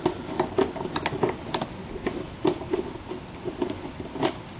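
Irregular small clicks and ticks from a hand screwdriver working screws out of a Honda Ruckus scooter's plastic battery box, several a second.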